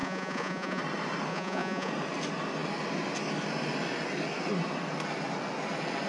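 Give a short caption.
Gas torch flame hissing steadily as it heats a seized trailer hub so the metal expands and the spindle comes free.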